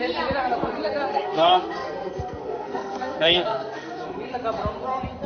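Several people talking over one another in casual group conversation, with a few voices rising louder at moments.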